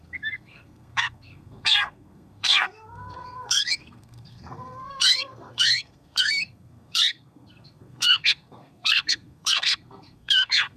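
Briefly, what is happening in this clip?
Young long-tailed shrike singing.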